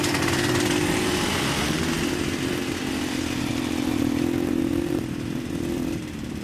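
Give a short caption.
Motocross sidecar outfit's motorcycle engine running under load on a dirt track, steady in pitch.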